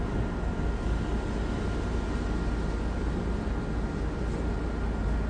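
Steady, loud low rumble aboard a Coast Guard medium endurance cutter underway at sea.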